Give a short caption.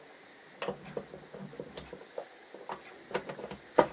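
Irregular light metallic clicks and knocks as a motorcycle gearbox shaft and its gears are handled and settled into an aluminium crankcase.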